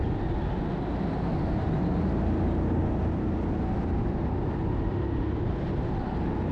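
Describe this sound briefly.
Sodi SR4 racing kart's 13 hp four-stroke single-cylinder engine running hard, heard from on board, its revs rising and falling gently through the corners.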